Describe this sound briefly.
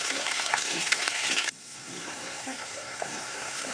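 Panko-breaded shrimp deep-frying in a pot of hot oil: a dense crackling sizzle.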